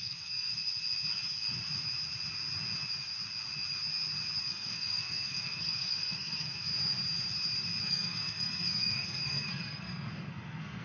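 Altar bells rung without a break in a steady high ringing, over the low rumble of the church, marking the elevation of the chalice at the consecration. The ringing stops about a second before the priest speaks again.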